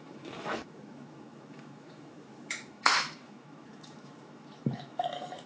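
A beer can's pull tab cracked open with a click and a short hiss about two and a half seconds in, then a knock and beer poured from the can into a glass mug near the end.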